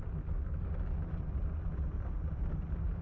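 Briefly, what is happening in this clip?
Vehicle driving, picked up by a dashcam: a steady low rumble of engine and road noise throughout.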